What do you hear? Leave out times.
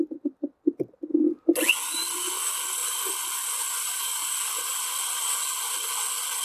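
Old corded electric drill: a few small clicks and knocks as it is handled.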